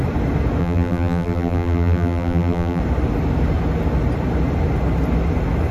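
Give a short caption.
Steady airliner cabin noise: the rumble of the wing's turbofan engine and rushing air, heard from inside the cabin.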